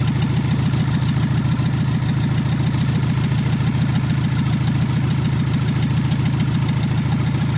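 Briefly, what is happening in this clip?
Volkswagen TDI PD diesel engine running with its exhaust open in the engine bay.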